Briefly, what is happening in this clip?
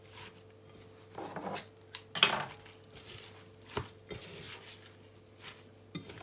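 A silicone spatula stirring a wet filling of soaked rice, chopped herbs and tomato in a bowl: irregular scrapes and soft knocks against the bowl.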